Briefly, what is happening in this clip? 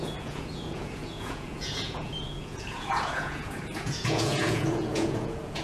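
Small birds chirping in the background, a scatter of short high chirps.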